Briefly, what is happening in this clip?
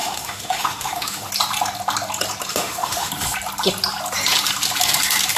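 A metal spoon scooping granulated sugar from a jar and tipping it into a ceramic bowl: scattered small clinks and scrapes over a steady hiss.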